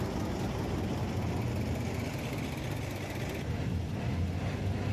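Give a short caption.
Truck diesel engine idling steadily.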